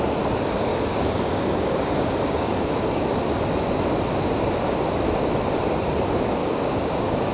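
Fast, muddy creek water rushing past the bank in a steady, even wash.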